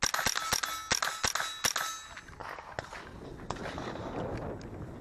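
Six quick .22 LR rimfire shots from a gun fitted with a CMMG .22 LR conversion, each with a short ringing tone after it, in about two seconds. Then rustling movement with a few faint clicks.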